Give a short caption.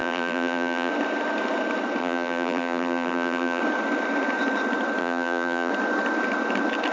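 Model train rolling along the layout's track, heard from a camera riding on it: a steady whir of small wheels and motor with a constant high whine, and scattered clicks as the wheels cross rail joints and turnouts.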